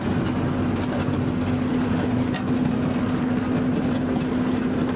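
Backhoe loader's diesel engine running steadily at idle, a constant hum under a loud, even rumble.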